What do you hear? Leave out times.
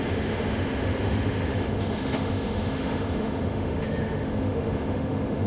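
Steady drone of factory machinery in a large steel-working shop.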